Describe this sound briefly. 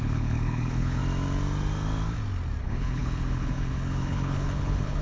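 Triumph T100 parallel-twin motorcycle engine pulling under acceleration.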